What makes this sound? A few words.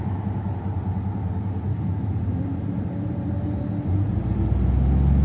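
car engine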